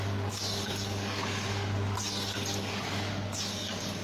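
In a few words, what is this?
packing machine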